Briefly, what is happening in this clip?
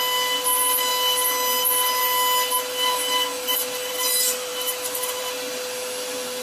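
CNC router spindle whining steadily while its bit carves grooves into a wooden door panel.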